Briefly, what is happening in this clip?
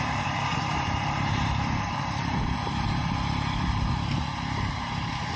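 Kubota B2741 compact tractor's three-cylinder diesel engine running steadily under load while pulling a rotary tiller through the soil, growing fainter as the tractor moves away.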